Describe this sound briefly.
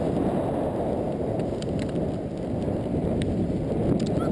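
Steady rumble of a blokart rolling fast over beach sand, wind and frame vibration picked up through the camera mount, with scattered small knocks.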